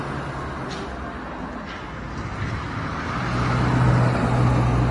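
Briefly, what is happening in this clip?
Road traffic.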